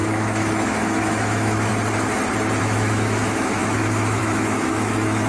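Oxbo green bean harvester running steadily while harvesting: an even engine hum with a dense mechanical noise from the machine over it.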